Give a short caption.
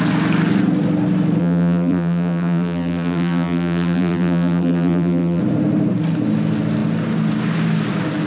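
Turbocharged Hemi V8 in a Ford F-100 pickup running under load on a rough trail, its pitch rising and falling as the throttle comes on and off.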